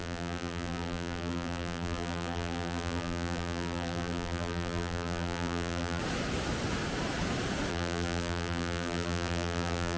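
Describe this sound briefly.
Flood-swollen, muddy creek rushing with a steady roar of water.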